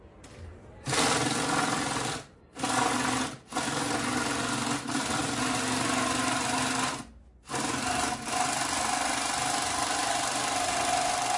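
Cordless drill driving a reciprocating-saw attachment, its bimetal wood blade sawing through a wooden beam with a hard, rapid rattle; the attachment vibrates heavily. It starts about half a second in, stops briefly three times, then runs on steadily.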